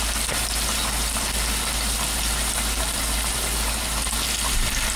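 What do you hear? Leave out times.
Chicken pieces coated in flour and cornstarch shallow-frying in hot oil in a pan.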